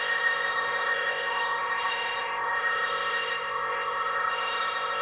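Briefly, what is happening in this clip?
Emergency Alert System style attention tone: a loud, steady chord of several pitches held unchanged, with no rise or fall.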